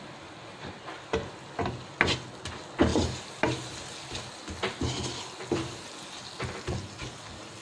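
Wooden spatula stirring and scraping prawns, onions and ground spices around a nonstick wok, with irregular knocks of the spatula against the pan over a steady sizzle of frying. The spices are being fried in the oil (kosha) and kept moving so they don't burn.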